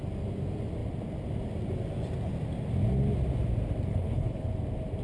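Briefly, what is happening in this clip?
Car driving slowly, a steady low rumble of engine and road noise.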